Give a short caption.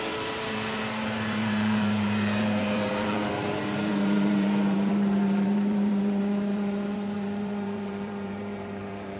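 Weight-shift microlight trike's propeller engine flying overhead.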